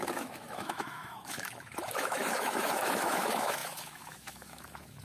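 Muddy water sloshing and splashing in a basin as a plastic toy train is swished and scrubbed by hand, loudest in the middle and fading near the end. A few light knocks at the very start.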